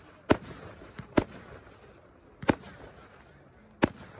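Ground-fired aerial fireworks going off: four loud, sharp bangs at uneven intervals of about a second, a fainter pop just before the second one, and a low hiss between the shots.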